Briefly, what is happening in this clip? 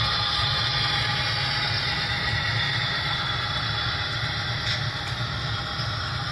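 HO-scale model passenger train rolling steadily along the layout track: a continuous low hum with a rumble of the cars' wheels on the rails.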